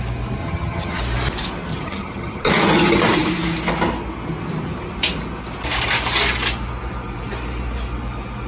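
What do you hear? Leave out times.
Kitchen clatter as a metal baking sheet of cookies is slid onto an oven rack.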